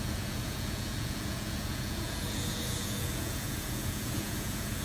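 Steady hum and hiss of a Soraluce FL5000 CNC horizontal milling machine running as its universal milling head swivels, with a faint whine about halfway through.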